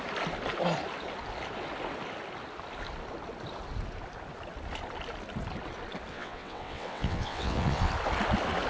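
Ocean surf washing against rocks, a steady rushing, with wind buffeting the microphone more heavily from about seven seconds in.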